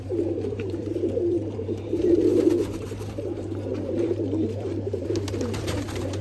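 Domestic pigeons cooing, several birds overlapping without a break, loudest about two seconds in, over a steady low hum. A few light clicks come near the end.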